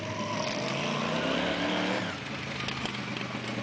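Modified racing lawn mower engines running hard on a dirt track; one engine's pitch rises, then falls away a little past two seconds in.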